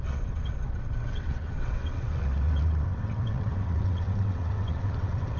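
Semi truck's diesel engine running steadily, heard inside the cab while driving, its low drone growing a little stronger about halfway through. A faint regular tick repeats about once every three-quarters of a second.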